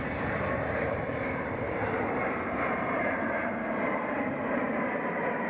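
Twin-engine jet airliner passing low overhead, a steady jet engine roar that eases off near the end.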